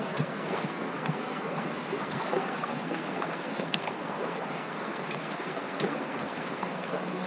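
Small river's current running steadily over a shallow riffle, with scattered faint ticks.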